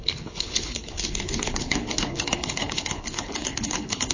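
Orange hydraulic toe jack being pumped by its handle to lift a stacker's straddle leg: quick, uneven metallic clicking and rattling from the handle and pump.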